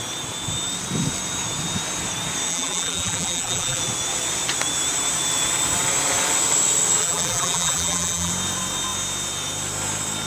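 Gaui 330XS quadcopter's electric motors and propellers flying overhead: a steady high whine that wavers slightly in pitch.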